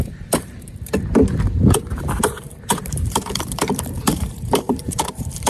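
Hatchet chopping the ice crust of a frozen stock water tank around a floating salt-water jug. There are repeated sharp strikes, about two to three a second, as the ice is broken up.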